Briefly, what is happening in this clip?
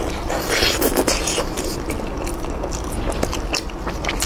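Close-miked mukbang eating sounds: a person biting and chewing chewy, saucy skewered food. Many sharp wet clicks and smacks run throughout.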